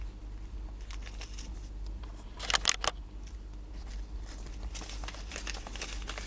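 Paper seed packets crinkling and rustling in the hands during seed sowing, with small taps and clicks, and a short louder crinkle about two and a half seconds in.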